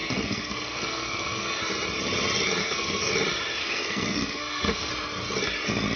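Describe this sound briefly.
Electric hand mixer running, its beaters churning cookie dough in a stainless steel bowl.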